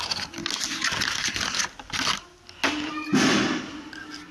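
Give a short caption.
Handling noise of a plastic fountain pen and its cap.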